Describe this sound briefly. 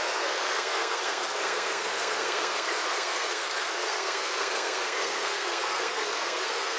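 Steady rush of water from a tropical-storm downpour and floodwater running through a street.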